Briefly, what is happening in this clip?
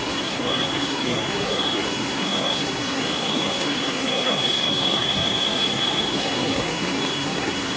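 Steady machinery noise with a faint hum.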